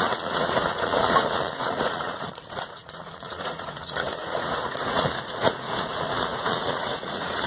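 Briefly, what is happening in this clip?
Plastic wrapping and bags crinkling and rustling as packaged products are handled, with small clicks and knocks among them.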